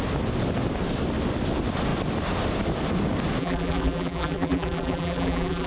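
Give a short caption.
Steady rush of tyre and wind noise from a car cruising at freeway speed, with no distinct events.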